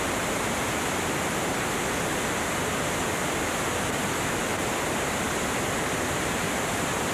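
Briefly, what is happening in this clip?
Steady, loud rush of wind over a camera microphone mounted outside, under the wing of a Cessna 205 at cruise speed.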